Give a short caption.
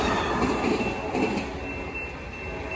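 The last cars of an Amtrak Superliner bilevel passenger train rolling past on the rails.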